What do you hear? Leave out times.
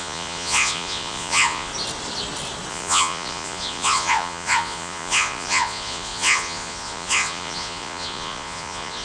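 A dog barking faintly.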